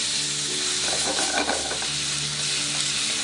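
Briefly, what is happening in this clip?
Vegetables sizzling in olive oil in a frying pan, with eggplant, zucchini, bell pepper, baby corn, cherry tomatoes and red chili sautéing.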